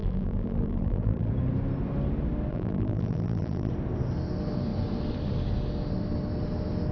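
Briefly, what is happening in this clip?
Volvo B7TL double-decker bus's engine cooling fan whining.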